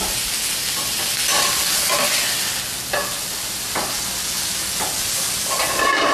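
Food sizzling in a hot stainless sauté pan, with a metal utensil scraping and clinking against the pan several times as pieces are lifted out; the loudest scrape comes near the end.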